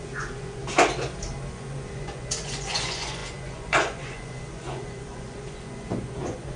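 Scattered household knocks and clatters, with two sharper knocks about half a second in and about three and a half seconds in and a brief rattling clatter between them, over a steady low hum.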